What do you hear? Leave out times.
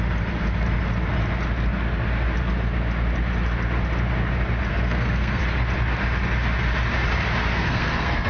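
Steady cabin noise of a delivery van driving along a multi-lane road: a low engine drone under tyre and road noise.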